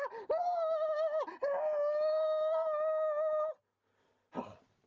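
A long, high-pitched howl: a couple of short cries that dip in pitch, then one steady drawn-out note that breaks off suddenly. A brief soft burst of noise follows.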